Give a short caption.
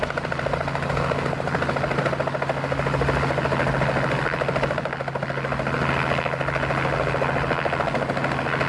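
Robinson R44 helicopter running steadily through its approach and landing: the Lycoming six-cylinder piston engine and two-blade main rotor keep up an even drone as it descends, hovers low and settles onto its skids.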